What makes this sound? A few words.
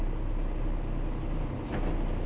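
garbage truck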